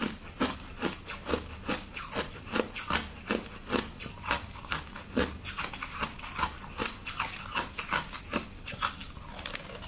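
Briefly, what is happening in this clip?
Hard crushed ice being crunched between the teeth.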